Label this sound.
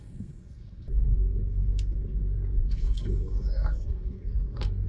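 fishing cast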